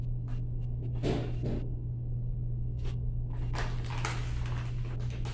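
Scratchy strokes on paper, as of drawing or writing: a burst about a second in, then a run of strokes from about three and a half seconds in, over a steady low hum.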